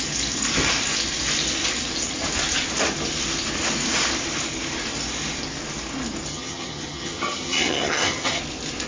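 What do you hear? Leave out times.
Hot butter-and-sugar toffee sizzling and bubbling hard in a pot as vanilla is poured in and stirred.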